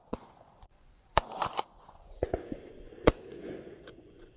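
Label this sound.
shotgun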